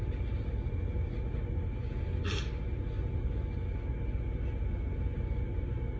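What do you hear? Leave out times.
Steady low rumble of room noise.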